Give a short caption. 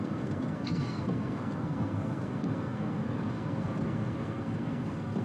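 Steady road noise inside a moving car at highway speed: engine and tyre noise, with a few faint clicks now and then.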